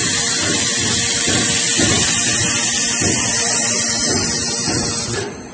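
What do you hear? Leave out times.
Handheld fiber laser welder running a wire-fed weld on stainless steel.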